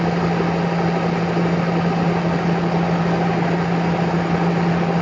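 Steady low hum over a faint even hiss: room tone with no distinct event.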